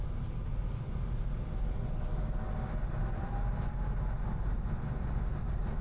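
Diesel engine of a Class 350 Allan railcar running with a steady low rumble, heard from inside the cabin, with a few faint clicks.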